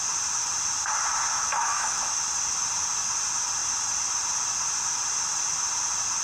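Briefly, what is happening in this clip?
Stationary-steam sounds from a Loksound 5 micro DCC sound decoder in a Bachmann USA Tank model, played through a sugarcube speaker: a steady faint hiss of the engine simmering.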